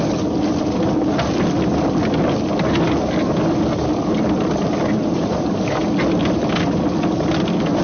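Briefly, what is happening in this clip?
SuxiDi 110V electric drum poultry plucker running steadily, tumbling a scalded turkey against its rubber plucking fingers with irregular slaps, while water from a hose spray nozzle hisses into the drum to wash the feathers out.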